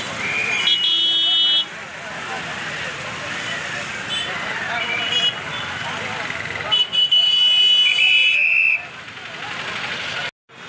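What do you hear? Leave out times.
Busy street traffic with vehicle horns tooting briefly again and again, over a crowd of voices talking.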